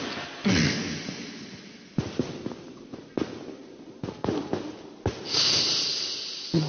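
A string of about a dozen short, breathy human sounds, like sniffs, coughs and throat-clearing, at irregular intervals. Each leaves a brief echo in the hall. The loudest comes about five and a half seconds in.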